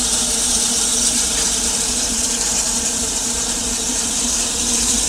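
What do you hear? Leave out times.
Narrow-gauge steam locomotive standing with steam hissing steadily from the engine. A few sharp knocks from the fireman's shovel and firebox door break through.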